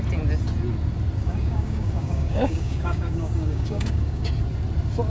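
Vehicle engine running, heard from inside the cab as a steady low rumble, with faint snatches of voices now and then.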